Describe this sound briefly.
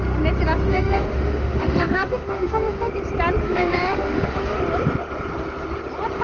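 Motorcycle engine running steadily while the bike is ridden along a road, with wind rushing on the microphone. Voices talk over it.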